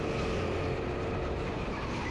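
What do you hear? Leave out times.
Go-kart engine running hard on a race track, its pitch rising and falling as it accelerates and slows through the corners, with a few short high tyre squeals.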